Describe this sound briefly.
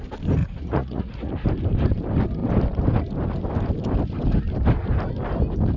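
Action camera strapped to a running Siberian Husky.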